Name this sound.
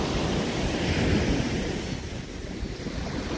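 ocean surf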